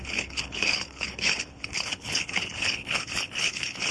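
A wheeled mortar-joint raker dragging its nail through the mortar joints between clay bricks, its small wheels rolling along the brick face: a continuous scrape that rises and falls with the strokes.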